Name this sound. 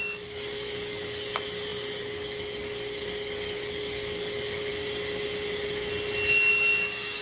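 table saw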